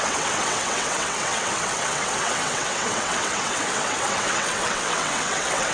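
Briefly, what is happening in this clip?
Shallow rocky river flowing steadily over and around boulders, a constant even wash of water.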